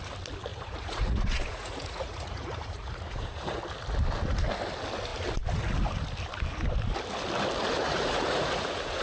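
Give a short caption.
Small waves washing and splashing against shoreline rocks.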